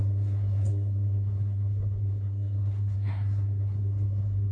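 A steady low hum, with faint soft ticks and knocks.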